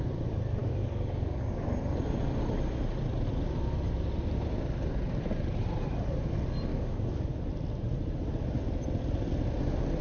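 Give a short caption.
Ride noise from a motor scooter in traffic: a steady low rumble of engine and passing air.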